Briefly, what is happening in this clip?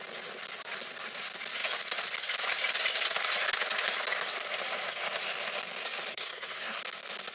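A steam-hauled train passing close along a station platform: wheels rattling and clattering over the rails with a steady high squeal on top.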